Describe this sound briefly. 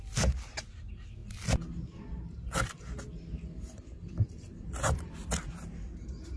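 Large kitchen knife chopping through greens, lemongrass and a ginger-like root on a wooden chopping board: about nine sharp chops, irregularly spaced.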